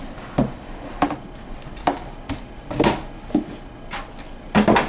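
A cardboard retail box being handled, its flap closed and the box picked up: a string of light knocks and rustles, the sharpest about three seconds in and another near the end.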